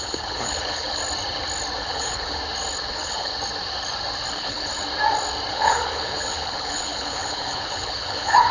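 Night insects chirping in a steady, regular pulse over a constant high trill. A couple of faint barks from coonhounds a couple of hundred yards off come about four and a half and five and a half seconds in, and another starts near the end.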